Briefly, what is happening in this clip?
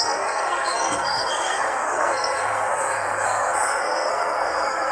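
Underground train moving along the platform.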